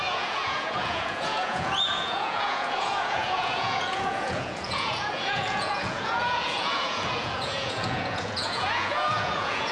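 A basketball being dribbled on the hardwood floor of a large, echoing gym, under the steady chatter and shouts of a crowd and players.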